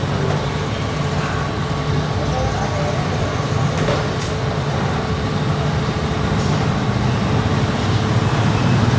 Soundscapes > Urban
Traffic Suburbs HoChiMinhCity Nov2014 NK
A recording from the suburbs of Ho Chi Minh City in Vietnam in November, 2014. Passing motorbikes and tuk-tuks can be heard, along with the sound of distant chatter and birdsong. Recorded on a Tascam DR-40. 16-bit PCM.
Motorbike, Birds, Engine, City, Asia, Suburbs, Tuk-Tuk, Ho-Chi-Minh, Vietnam, Traffic, Street, Ride